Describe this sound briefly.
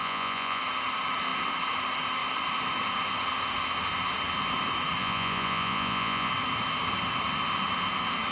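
A few light metal clinks.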